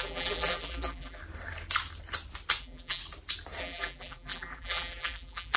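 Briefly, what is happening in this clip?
Close-miked eating of fried crab: wet chewing, lip smacks and small crunches as meat is bitten and pulled from the shell, a dense run of soft clicks and crackles.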